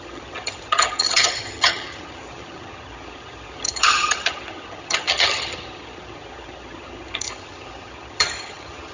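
Scattered metallic clinks and clanks of a ratchet, socket and extension working the connecting-rod cap nuts in a two-cylinder tractor crankcase. Near the end there is a brief low rumble as the flywheel is turned by hand.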